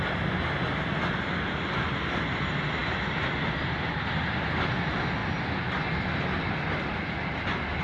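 Freight train wagons, boxcars and tank cars, rolling steadily past: a continuous rumble of steel wheels on rail with a few faint wheel clicks.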